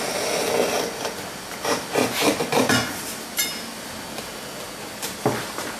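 Kitchen knife scraping and cutting along a bamboo cutting board while trimming the fat from a slice of cured ham: soft rubbing at first, then a few light knocks of the blade on the wood between one and a half and two and a half seconds in, and one more knock later.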